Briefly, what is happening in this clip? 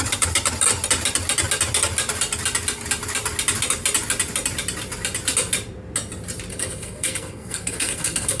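Wire whisk beating avgolemono egg-lemon sauce in a stainless steel saucepan, the wires clicking rapidly and steadily against the pan as the sauce is heated to thicken slightly.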